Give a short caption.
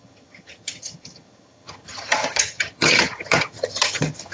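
A sealed hockey card box opened and its packs torn open: irregular bursts of tearing and crinkling wrapper and cardboard, with short quiet gaps between them.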